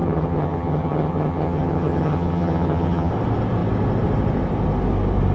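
Steady road and engine noise of a car driving along a sealed road, heard from inside the cabin.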